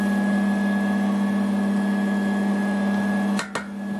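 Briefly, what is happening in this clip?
Electric stand mixer running steadily at a high speed, its motor humming as the beater works an egg-white batter.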